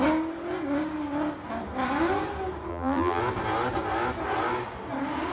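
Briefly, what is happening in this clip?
Ford Mustang drift car's engine revving up and down over and over as it slides sideways, with tyre noise from the spinning rear wheels.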